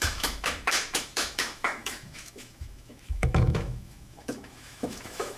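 Brief, thin applause in a small room: about ten claps over two seconds. Then a low thump and rustling as the recording phone is handled.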